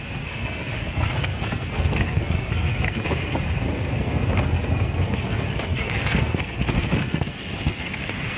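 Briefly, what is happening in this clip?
Wind buffeting the microphone at an open window of a moving bus, over a low road rumble and rain on a wet road. Many small irregular ticks and patters run through it.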